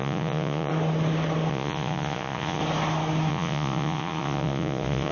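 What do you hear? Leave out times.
Piasecki X-49A compound helicopter in flight: a steady drone of rotor, turbines and ducted pusher propeller.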